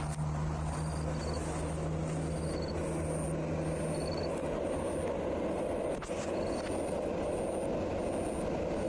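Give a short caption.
KAI diesel locomotive approaching across a railway bridge.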